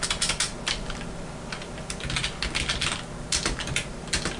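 Computer keyboard keys clicking as a command is typed, in short uneven runs of keystrokes with brief pauses between them.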